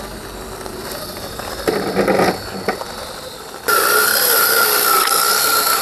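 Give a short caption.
RC scale crawler's electric motor and geared drivetrain whining as it drives.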